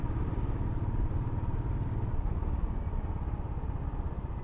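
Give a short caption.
Motorcycle engine running steadily as the bike is ridden along a road at an even speed, heard from the rider's seat.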